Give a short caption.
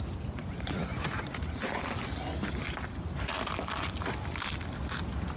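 Irregular footsteps crunching on snowy, wood-chip-strewn ground, with scattered knocks and clicks from handling the phone over a low steady rumble.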